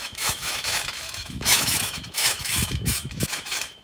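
Garden trampoline's springs and mat working under repeated bounces and a front handspring: a series of uneven noisy bursts.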